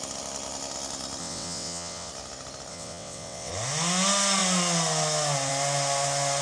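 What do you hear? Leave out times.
Chainsaw running at low speed.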